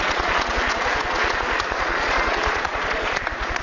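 Crowd applauding, a dense patter of many hands clapping that dies away near the end.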